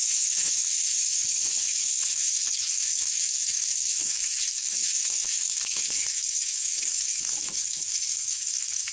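Green chillies sizzling in hot oil in a metal wok, with light scrapes of a metal spatula stirring them. The steady hiss of the frying slowly fades.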